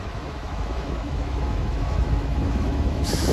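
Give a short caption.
Coal train hauled by Pacific National 92 class diesel locomotives passing through the station.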